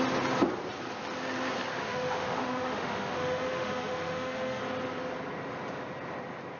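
Cat 390F excavator's 18-litre Cat C18 diesel engine running under working load, with a steady rushing noise over it. A sharp knock comes about half a second in, after which the engine note drops. The sound slowly fades out toward the end.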